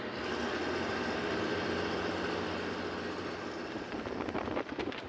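A motor engine running steadily with a low hum, with wind noise over it; near the end it breaks into a rapid run of crackles.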